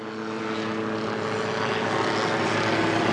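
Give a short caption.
Small quadcopter drone's propellers whirring with a steady droning hum.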